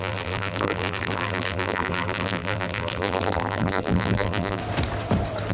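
Irregular knocks and clatter of hooves on stony ground and horns knocking as two horned rams shove head to head, over a low steady hum.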